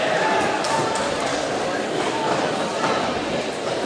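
Echoing sports-hall ambience: distant voices and crowd murmur, with faint clacks and rolling of roller skates on the gym floor.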